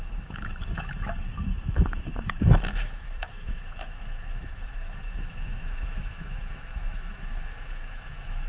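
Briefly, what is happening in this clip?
Muffled underwater sound picked up by an action camera.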